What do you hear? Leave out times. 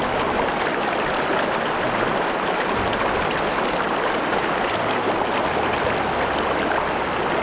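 Shallow river riffle rushing steadily over stones close to the microphone, a constant even water noise.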